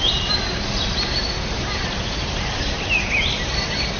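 Woodland ambience: birds chirping over a steady noise, ending abruptly.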